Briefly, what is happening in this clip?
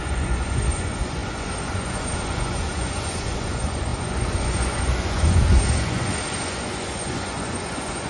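Steady running noise of a jet airliner on the apron, with gusty low rumbling of wind on the microphone.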